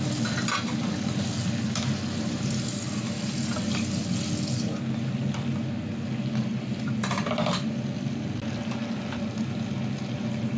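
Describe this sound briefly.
Chicken cooking in a frying pan with a steady sizzling hiss and a low hum.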